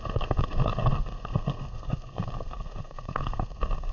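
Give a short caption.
Rumbling and knocking of an action camera jostled on a running greyhound's vest.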